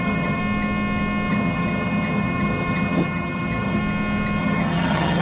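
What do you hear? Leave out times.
Annoying steady electrical buzzing.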